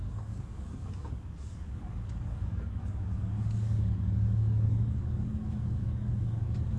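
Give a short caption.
Steady low drone of engine and road noise inside a bus cruising on a highway.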